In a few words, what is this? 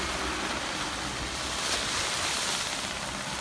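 waves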